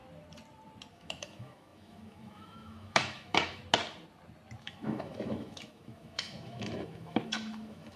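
Metal spoon and fork clinking and scraping against a plate while eating: three sharp clinks in quick succession about three seconds in and another near the end, with quieter scraping and chewing in between.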